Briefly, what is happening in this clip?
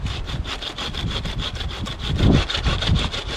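Bucksaw with a Bahco 21-inch dry-wood blade cutting deep into a thick fallen tree trunk, in steady back-and-forth strokes.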